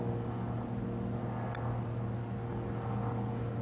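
A golf club striking the ball on a short chip shot: one sharp click about halfway through. It sits over a steady low hum.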